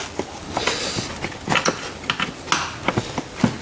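Screwdriver tips clicking and scraping on plastic push-clips in a car's plastic splash shield as their centre pins are pried out: a run of irregular sharp clicks.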